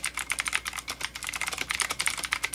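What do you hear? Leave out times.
Typing on an Ajazz AK33 mechanical keyboard with clicky blue switches.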